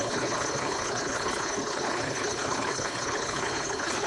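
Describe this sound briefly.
Drill press spinning a small sanding drum, a steady mechanical running noise.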